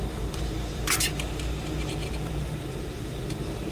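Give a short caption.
Yarn and a crocheted amigurumi piece being handled and stitched: faint rubbing and scratching, with a few sharp clicks.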